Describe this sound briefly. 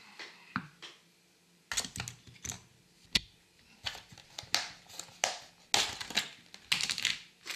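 Die-cast metal toy car bodies and small parts clinking and knocking against each other and the table as they are handled and set down, in scattered taps and clicks.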